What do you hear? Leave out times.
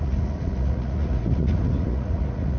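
Steady low rumble and hum of a large ro-ro ferry's engines running at the quay.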